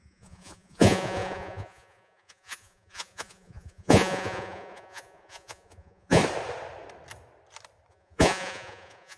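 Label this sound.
rifle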